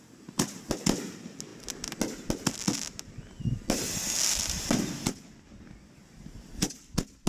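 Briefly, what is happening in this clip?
Aerial fireworks launching and bursting at close range: many sharp bangs in irregular clusters, with a few longer hissing stretches between them.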